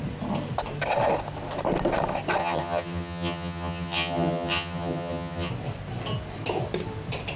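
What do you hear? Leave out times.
Scattered metal clinks and knocks from a partly dismantled pit bike engine and hand tools being handled on a wooden table.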